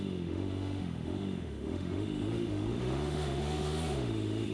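Motocross bike engine revving under throttle for a wheelie. The revs waver, climb to their highest about three to four seconds in, then drop back.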